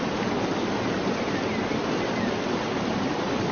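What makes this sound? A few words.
background noise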